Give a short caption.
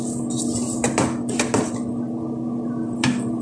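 A spoon scraping and knocking against a stainless steel pot as cooked rice is stirred and fluffed, with a handful of sharp clicks spread through, over a steady low hum.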